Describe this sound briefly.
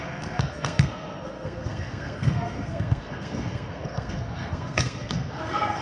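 Volleyball being played in a gym: sharp slaps of the ball against hands and arms, scattered through the rally.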